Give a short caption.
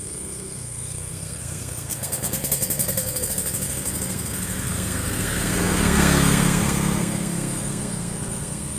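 A motor vehicle passing.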